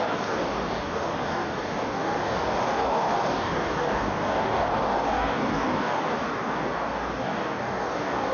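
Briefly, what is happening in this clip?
Steady street traffic noise, swelling a few times, with indistinct voices mixed in.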